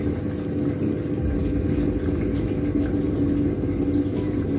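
Samsung top-load washing machine filling its drum, a steady rush of incoming water with a steady low hum under it. The water now stays in the drum instead of running straight out of the drain hose, the sign that the cleaned drain seal is holding.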